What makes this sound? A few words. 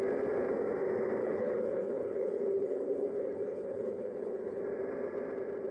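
rumble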